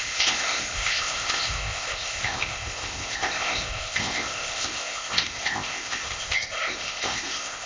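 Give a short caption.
Chopped tomato, onion and garlic sizzling in hot oil in a stainless steel pot while being sautéed, with a metal spoon or fork stirring and scraping and frequent clicks of the utensil against the pot.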